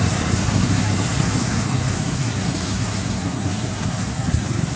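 Steady outdoor background noise: a low rumble under an even hiss, with no animal calls.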